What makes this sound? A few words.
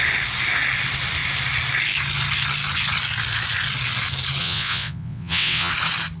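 garden hose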